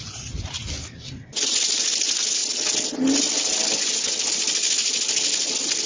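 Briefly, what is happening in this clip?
Tape being pulled off a roll and wrapped.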